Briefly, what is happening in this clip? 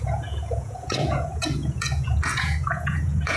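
Close-up eating sounds.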